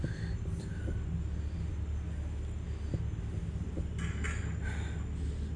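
Steady low rumble throughout, with a few faint light clicks and faint high chirping tones recurring every half second or so.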